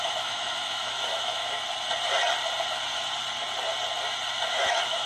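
Onboard sound system of an O-scale MTH LMS Duchess class steam locomotive model playing standing steam sounds: a steady hiss with a louder puff of steam about every two and a half seconds, three times.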